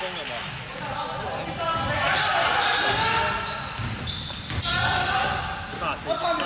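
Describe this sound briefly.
An indoor basketball game in an echoing sports hall: a basketball bouncing on the wooden court, with players' footsteps and shoes on the floor, and players' voices.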